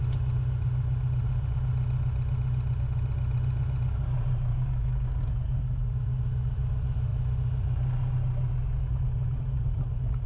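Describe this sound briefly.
Compact tractor's diesel engine running steadily, heard from inside the enclosed cab as the tractor is driven, with a deep, even hum.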